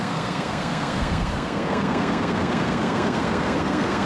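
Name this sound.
waterfall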